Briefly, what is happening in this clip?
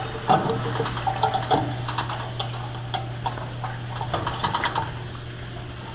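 Light, irregular metallic clicking and ticking as a screwdriver turns the set screws of a blower-wheel hub puller a little at a time on a furnace blower wheel's hub.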